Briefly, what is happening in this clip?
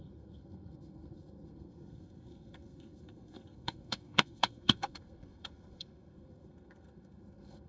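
Hands slapping a ball of bread dough back and forth between the palms to flatten it.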